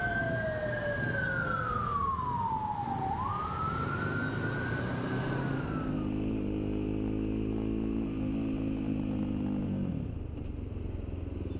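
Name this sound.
motorcycle engine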